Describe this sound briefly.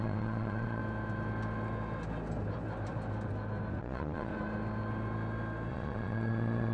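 Rally car engine heard from inside the cabin, running at steady high revs with a few brief breaks.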